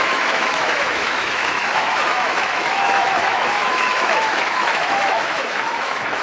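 A crowd of guests applauding steadily, with voices calling out over the clapping. The applause eases off slightly near the end.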